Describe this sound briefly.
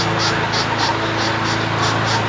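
Pileated woodpecker nestlings begging from the nest cavity while being fed.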